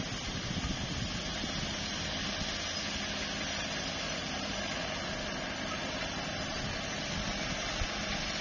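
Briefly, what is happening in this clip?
Diesel engines of a Caterpillar crawler dozer and a smooth-drum road roller running steadily under work.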